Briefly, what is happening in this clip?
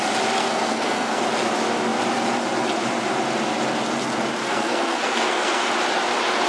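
Several IMCA Stock Cars racing on a dirt oval, their V8 engines running hard together. The engine notes rise and fall as the cars go through the turns.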